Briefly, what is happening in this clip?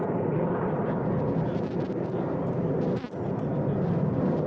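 Ship-launched Tomahawk cruise missile firing.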